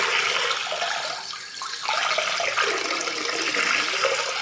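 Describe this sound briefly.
Running water.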